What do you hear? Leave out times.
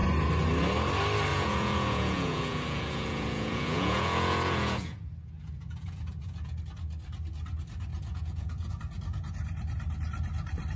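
A 1982 Chevy Camaro Z28 drag car's V8 doing burnouts, held at high revs with the rear tyres spinning, the revs rising and falling.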